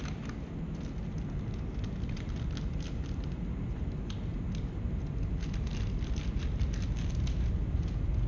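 Steady low rumble of workshop background noise, with light crinkling and rustling of a foil filament bag being handled near the start and again later on.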